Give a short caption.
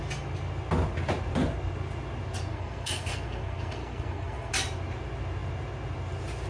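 Clean dishes and utensils clinking and knocking as they are put away.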